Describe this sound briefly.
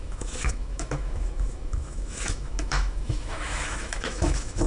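Tarot cards being shuffled and drawn by hand: a run of irregular soft clicks, flicks and rustles of card stock.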